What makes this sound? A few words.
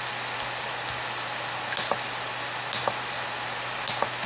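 computer mouse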